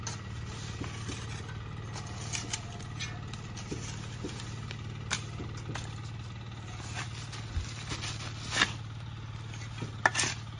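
A spade scraping and cutting into loose earth in irregular strokes, the loudest few in the last couple of seconds, over a steady low engine-like hum.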